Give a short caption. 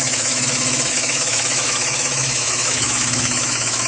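Industrial automatic sewing machine running steadily as it stitches heavy red polyester lifting-sling webbing, a continuous mechanical hum.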